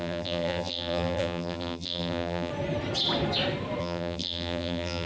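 Asian pied starling (jalak suren) giving short, faint chirps, about one a second.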